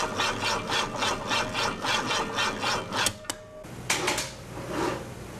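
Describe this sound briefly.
Starter motor cranking a Chevy 350 small-block V8 over on a test stand, in two long stretches of rapid, evenly repeating pulses, with a few sharp clicks before them.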